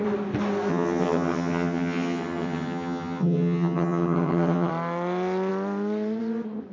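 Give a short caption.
Ford Sierra RS500 Cosworth Group A touring car at racing speed, its turbocharged four-cylinder engine loud and steady.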